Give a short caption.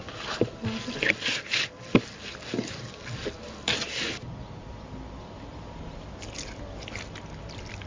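Hands pouring oil over a large raw cut of meat and rubbing oil and seasoning into it, with many short sharp handling clicks and taps.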